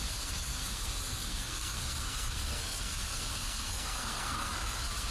Yuemei Zlementary School, Guanshan Township - Cicadas sound
Cicadas sound, Birdsong, Traffic Sound
Guanshan Township, 月眉